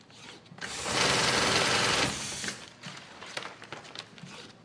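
Jentschmann industrial sewing machine stitching through heavy sailcloth along the sail's leech, running steadily for about a second and a half from about a second in, then stopping. A few light clicks follow in the pause, and the machine starts again right at the end.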